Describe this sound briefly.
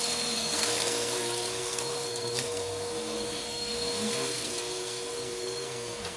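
Bissell PowerForce upright vacuum running on carpet with a steady motor hum, its hiss swelling and fading several times as it is pushed back and forth. A few sharp clicks of debris being sucked up cut through.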